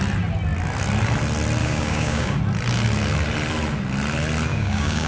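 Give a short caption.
Engines of several compact demolition-derby cars running and revving together, their overlapping pitches rising and falling steadily.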